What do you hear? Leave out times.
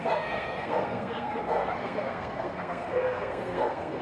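A dog barking and yipping at intervals as it runs an agility course, over a steady background of echoing voices in a large indoor arena.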